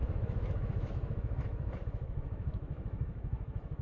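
Small motorcycle engine running steadily at low road speed, its exhaust a fast low pulsing, with light rattles from riding over a rough dirt track.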